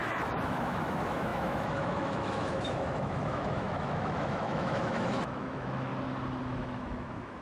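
Steady motorway traffic noise, the tyres and engines of passing cars and lorries. About five seconds in it drops suddenly to a quieter background with a low steady hum.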